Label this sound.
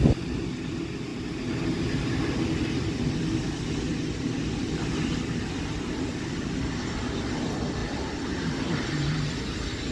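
jet engine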